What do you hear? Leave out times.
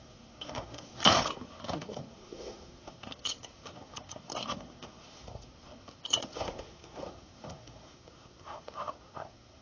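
Metal clanks, knocks and scraping of a pipe wrench working a threaded filler cap loose on a tractor.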